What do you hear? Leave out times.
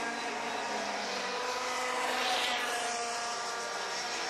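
Formula TKM racing kart two-stroke engines running on track, their pitch rising and falling repeatedly as they accelerate and lift off.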